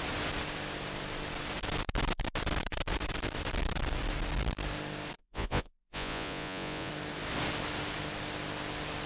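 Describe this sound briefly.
Loud static hiss from an analog FPV video receiver's audio channel, with a steady low hum under it. The sound cuts out completely several times for a moment, as the radio link drops.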